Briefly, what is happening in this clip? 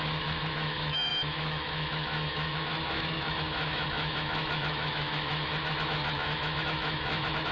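Tricopter's three electric motors and propellers running in flight, a steady whine heard through the on-board camera's microphone.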